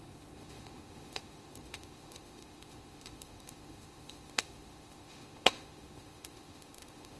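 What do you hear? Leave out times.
Log bonfire burning: the wood crackles with sharp, irregular pops, several of them loud, over a steady faint hiss.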